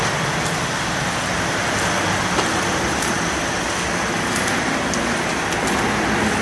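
Steady low rumble of background noise, like traffic, with a few faint light clicks.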